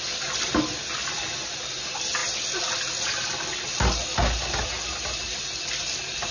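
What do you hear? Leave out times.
Kitchen tap running into a stainless steel sink as dishes are washed by hand.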